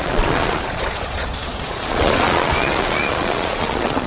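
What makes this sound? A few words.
ocean waves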